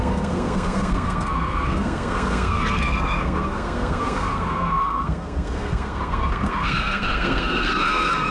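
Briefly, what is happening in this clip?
Tyres squealing in long, wavering slides as a 1995 Mustang GT drifts, heard from inside the cabin over its 5.0 V8 revving up and down.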